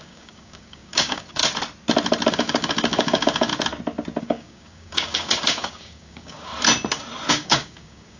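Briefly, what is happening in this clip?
Manual typewriter typing in bursts of rapid key strikes with short pauses between them.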